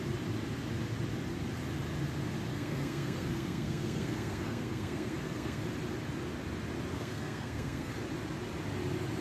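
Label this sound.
truck engine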